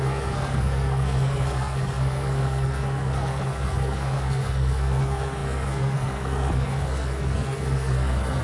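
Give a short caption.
80 hp outboard motor running steadily at cruising speed, its low hum steady throughout, with water rushing in the wake behind the boat.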